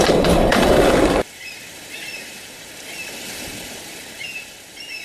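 Skateboard wheels rolling on a hard floor, with a couple of sharp clacks, cutting off suddenly about a second in. After that only a faint background with a few short, high chirps.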